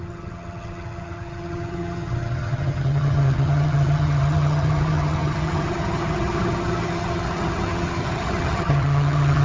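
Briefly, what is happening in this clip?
VW Polo GTI (AW) 2.0-litre turbocharged four-cylinder on its stock exhaust, pulling hard in third gear from about 1500 rpm.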